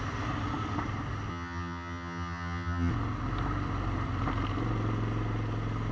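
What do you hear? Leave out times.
Motorcycle engine running under way, its pitch dropping away and picking up again several times.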